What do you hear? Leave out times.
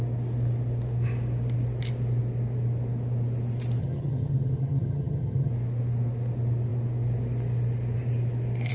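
Light handling noise of small toy figures being moved about by hand: scattered soft clicks and rustles.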